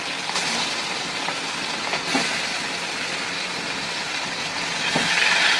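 Marinated chicken leg pieces sizzling in hot refined oil in an aluminium kadai as they are laid in one by one. There are a few light knocks, and the sizzle grows louder about five seconds in as another piece goes into the oil.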